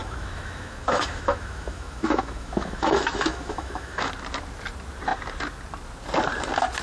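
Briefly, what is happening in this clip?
Irregular crackling, rustling and clicking of litter and dry leaves being handled and sorted by hand.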